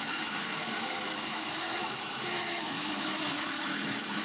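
Electric hand drill running at a steady speed, spinning a plastic valve part in its chuck while it is shaped, the drill standing in for a lathe.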